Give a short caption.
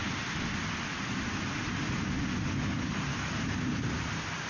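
Thunder rumbling over a steady hiss of rain.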